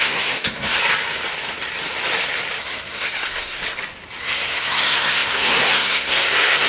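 Thin plastic wrapping bag rustling and crinkling as it is pulled up off a statue bust and then crumpled in the hands, louder in the last couple of seconds.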